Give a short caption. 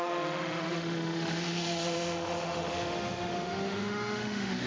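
Off-road race buggy engine revving hard, its pitch climbing and dropping again and again as it accelerates and lifts off around the track.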